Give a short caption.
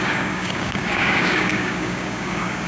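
Handling noise from a plastic wiring connector and its sleeve being turned in the fingers.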